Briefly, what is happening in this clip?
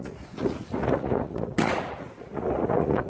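100-shot fan-pattern firework cake (consumer battery) firing shot after shot in quick succession: a dense run of launch pops and bangs.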